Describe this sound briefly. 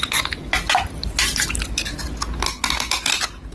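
A small knife scraping the softened outer layer off a water-soaked black block, in short irregular strokes, with the blade clinking against the bowl now and then.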